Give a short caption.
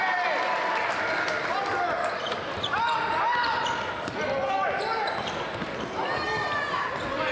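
Basketball game sound: a basketball being dribbled and bounced on the court under a steady mix of crowd and player voices.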